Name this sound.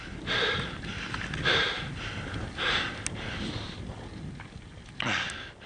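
breathing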